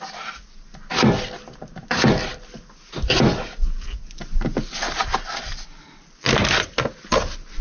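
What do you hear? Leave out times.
Large chef's knife cutting through golden potatoes and knocking down onto a plastic cutting board.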